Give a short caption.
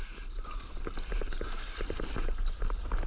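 Wind rumbling on the microphone of a board-mounted camera, with irregular knocks and taps.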